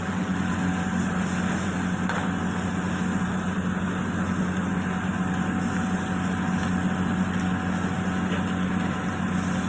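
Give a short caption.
Crab frying in bubbling oil in a pan, a steady sizzling hiss over a constant low hum.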